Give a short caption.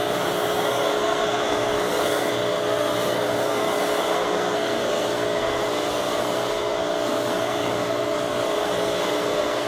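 Pressure washer running steadily while its foam cannon sprays soap foam onto a car: a constant motor hum under a steady spray hiss.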